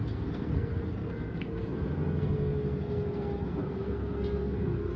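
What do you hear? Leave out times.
Cummins ISM diesel engine and ZF six-speed automatic transmission of a 2007 New Flyer D40LF city bus under way, heard from inside the passenger cabin: a steady low drone with a whine that rises and falls with speed, and scattered clicks and knocks.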